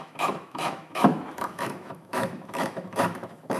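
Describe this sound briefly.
A hand tool working a fastener into an RC jet's fuselage.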